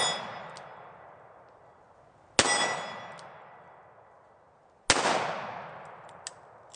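Three shots from an EAA Windicator .38 Special revolver with a 4-inch barrel, fired single action, about two and a half seconds apart. Each shot has a long echoing tail, and the first two carry a metallic ring.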